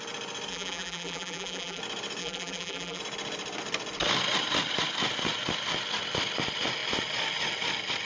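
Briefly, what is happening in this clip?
Electric-motor-driven 1/12-scale model sawmill running: a steady whine from the motor, belts and saw shaft.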